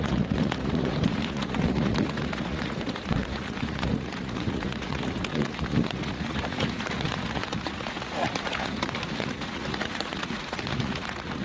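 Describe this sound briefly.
Steady rain falling on a tarp overhead, many separate drops ticking on the fabric.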